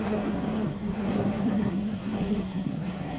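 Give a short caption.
Electric passenger train passing close by: a steady rumble with the wheels clattering over the rail joints.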